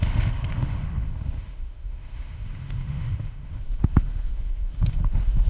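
Handling noise in a small inflatable boat: a rushing burst about half a second in, low rumbling throughout, and several sharp clicks and knocks in the second half as the spinning rod and reel are handled.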